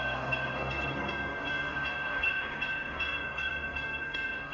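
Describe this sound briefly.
A freight train of tank cars rolling past close by, a steady rumble of wheels on rail.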